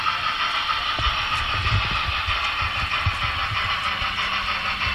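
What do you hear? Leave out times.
Paragon 3 DCC sound decoder in a Broadway Limited Imports N scale USRA steam locomotive model, playing steam chuff and hiss through its tiny onboard speaker as the model runs, slowly growing louder as it approaches.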